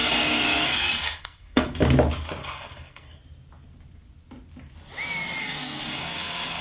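Power drill running briefly as a countersink bit bores a screw hole into the plywood top, stopping after about a second, followed by a few light knocks. About five seconds in the drill starts again, driving a screw home into the countersunk hole, its whine dipping briefly as it takes the load.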